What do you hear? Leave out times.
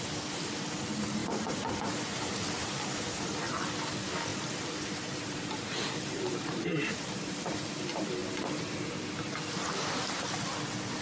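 Hot oil sizzling in a nonstick frying pan.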